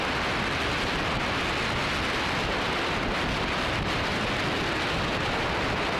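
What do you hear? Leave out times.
Loud, steady wind rush buffeting the microphone of a Yamaha XT600E on the move at cruising speed, mixed with the motorcycle's running noise.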